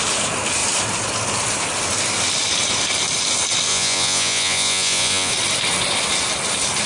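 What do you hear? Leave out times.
Steady rain falling.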